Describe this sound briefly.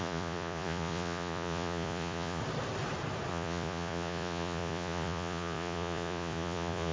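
Steady rush of river water and wind, with the low drone of boat engines underneath.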